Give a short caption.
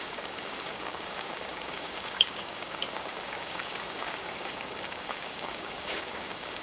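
Kimchi and pork stew boiling hard in a wide cast-iron cauldron-lid pan: a steady bubbling hiss with a few brief sharp pops scattered through it.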